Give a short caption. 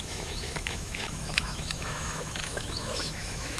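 A husky-type puppy eating from a clay bowl: irregular sharp clicks and crunches of chewing and of the bowl being nosed, over a steady high-pitched insect drone.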